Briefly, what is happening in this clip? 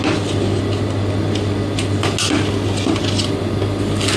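Plastic food packaging being handled: a clear plastic cup of cherry tomatoes and a film-wrapped tray of cucumbers knocked and shifted, giving a few sharp clicks and taps over a steady low hum.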